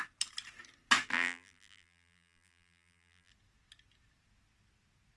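Clear plastic blister pack and card crackling and clicking as a die-cast toy car is handled, for about two seconds, then only a few faint ticks of the car in the fingers.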